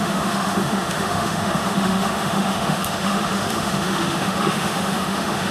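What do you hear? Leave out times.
Steady motor hum of the pump driving a whirlpool tank.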